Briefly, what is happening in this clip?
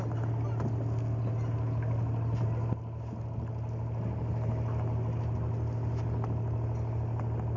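A boat engine idling steadily: a low, even hum with a constant pitch.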